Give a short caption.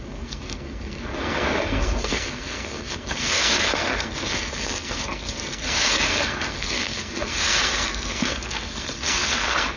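A lathered black foam sponge squeezed by hand in soapy water.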